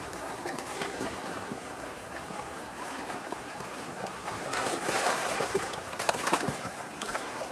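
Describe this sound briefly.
Sea waves washing in.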